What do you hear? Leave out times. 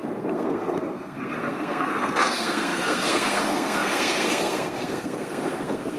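Engines of BMW cup race cars running as the cars drive through a coned sprint course, heard from trackside.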